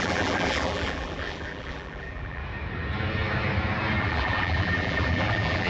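Jet airliner engines on final approach, loud at first and dropping away about half a second in. Then a British Airways Boeing 787 Dreamliner's engines build again as it comes in low, with a steady high whine over the jet noise.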